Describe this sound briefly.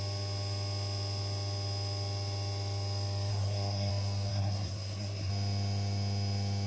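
CNC vertical mill cutting a 6082 aluminium block under flood coolant: a steady machining hum with a high whine, running evenly throughout.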